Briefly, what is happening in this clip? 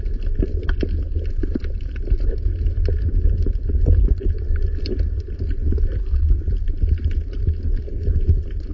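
Underwater water noise picked up by a camera in its housing on a coral reef.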